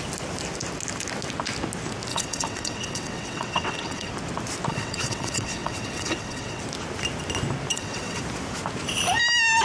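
Six-week-old kitten eating from a small porcelain saucer with faint, scattered clicking chews, then one short, rising meow near the end, the loudest sound.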